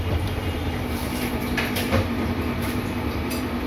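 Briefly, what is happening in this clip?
Spoon beating eggs in a small stainless steel bowl.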